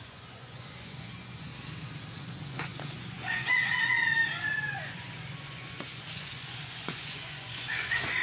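A rooster crowing twice, each crow about a second and a half long and dropping in pitch at its end, over a steady low hum.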